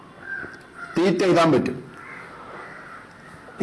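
Crows cawing in the background, faint and intermittent, with one louder call or short spoken sound about a second in.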